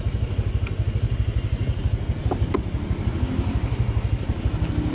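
Motorbike engine running at low speed, a steady low throb with a fast even pulse. Two short sharp blips about two and a half seconds in.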